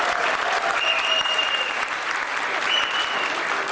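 Audience applauding steadily, with two high, steady whistles over the clapping, one about a second in and a shorter one about three seconds in.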